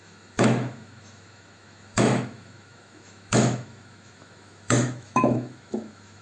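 Meat tenderizer mallet hitting a walnut on a wooden cutting board, cracking the shell: four hard knocks about a second and a half apart, then two lighter, quicker knocks near the end as the broken shell is tapped apart.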